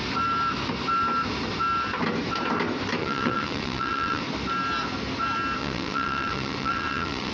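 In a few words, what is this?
reversing alarm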